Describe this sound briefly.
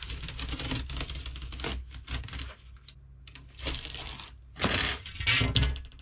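Rattan cane webbing being handled and cut into pieces: irregular crackling and scraping of the stiff woven cane.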